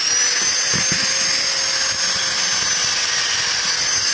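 Handheld electric angle grinder switched on and running at full speed: a loud, steady high whine that rises briefly as the disc spins up and then holds even.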